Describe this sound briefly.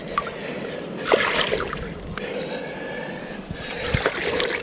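Shallow rock-pool water sloshing and splashing around a gloved hand groping under submerged rocks and kelp.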